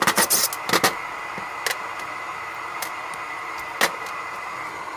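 A cordless driver backing screws out of a CAV DPA injection pump cover gives a quick run of clicks and short bursts. Then small metal parts click on the workbench, with one sharp clack about four seconds in, over a steady faint hum.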